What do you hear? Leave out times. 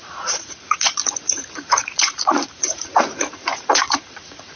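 A person eating instant noodles.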